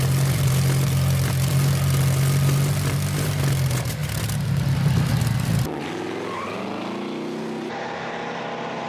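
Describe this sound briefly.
A Napier Lion W12 aero engine runs loud and steady through open exhaust stubs, with a deep, even drone.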